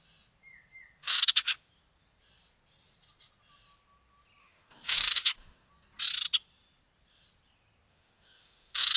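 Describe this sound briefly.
Caged common iora (cipoh) calling.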